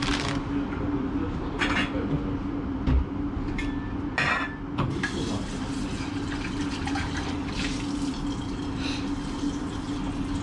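A metal pot and its lid knock twice against a stainless-steel kitchen counter, then a kitchen tap runs, filling the pot with water. A steady low hum lies underneath.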